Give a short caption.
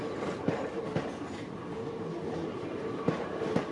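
Southeastern Class 465 Networker electric train running past along the platform, a steady rumbling drone with wheels clicking irregularly over rail joints.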